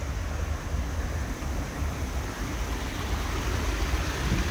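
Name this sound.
stream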